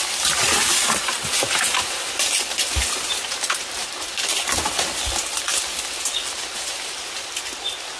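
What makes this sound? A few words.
rustling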